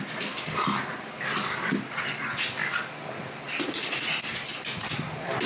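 A pug and a Labrador scuffling in a play-fight: short dog vocal noises come every second or so, with a stronger, more drawn-out one near the end, among quick sharp clicks and scuffles.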